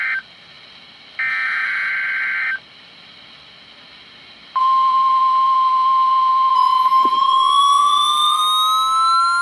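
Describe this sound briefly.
NOAA Weather Radio Required Weekly Test.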